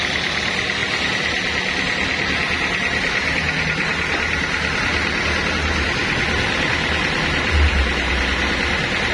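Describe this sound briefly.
Homemade band sawmill running steadily, its blade sawing lengthwise through a thick teak board, with a steady high tone over the machine noise.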